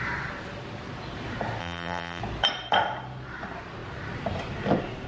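Kitchen utensil clinking twice against a ceramic plate, a fraction of a second apart, each clink ringing briefly, followed by a softer knock near the end as food is served.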